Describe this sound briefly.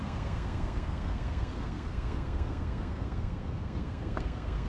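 Steady wind buffeting the microphone over surf washing against a rocky sea shore.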